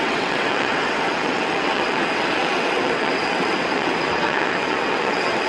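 Jet airliner engines running: a steady rushing noise with a faint high whine and no change in level.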